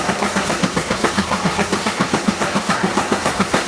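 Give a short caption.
Steam traction engine running on the belt, its exhaust beating in a steady, fast rhythm.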